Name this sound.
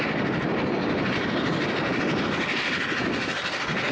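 steam train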